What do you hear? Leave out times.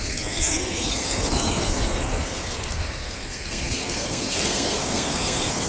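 Sea surf breaking and washing up a pebble beach.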